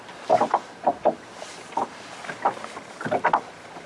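Irregular short swishes and knocks from fishing off a boat, a couple each second, with one sharper knock near the end: water slapping on the hull and fly line being stripped in by hand.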